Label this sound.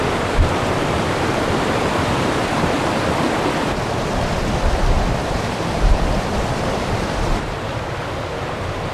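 river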